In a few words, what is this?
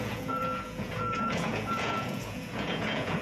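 backup alarm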